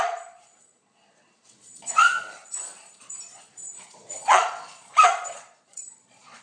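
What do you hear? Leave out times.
Dog barking in short bursts of one to four sharp barks, several times over.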